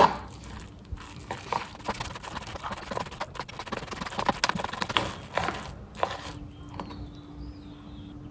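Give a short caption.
Chopsticks stirring instant noodles with seasoning powder and sauce in a paper cup: irregular clicks and scrapes.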